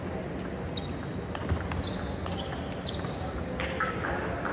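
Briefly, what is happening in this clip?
Table tennis rally.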